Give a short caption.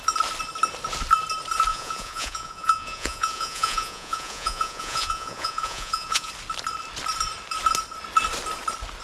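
A bell on a hunting dog's collar jingles in a quick, even rhythm as the dog quests through cover.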